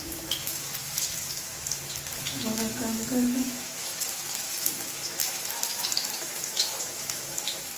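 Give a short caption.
A potato-and-pea puri (khasta) deep-frying in hot oil in a small wok.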